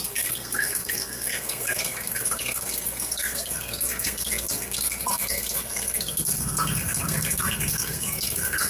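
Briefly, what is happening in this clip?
Aquarium water dripping and trickling in many small scattered ticks over a low steady hum.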